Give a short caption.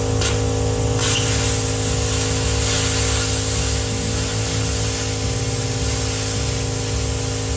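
Plasma cutter cutting sheet metal: a loud, steady hiss of the air-plasma arc in several stretches.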